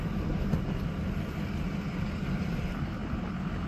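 Steady road noise inside the cab of a vehicle driving slowly along a gravel road: a low engine and tyre rumble with no distinct knocks or changes.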